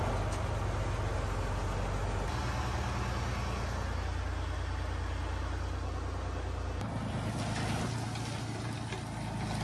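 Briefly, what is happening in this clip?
A heavy vehicle's engine running steadily.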